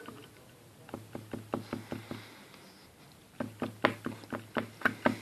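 Water-soaked Zippo lighter, lid open, knocked and shaken to drain the water out of it. Its metal case gives two runs of quick knocks, about four a second, and the second run is louder.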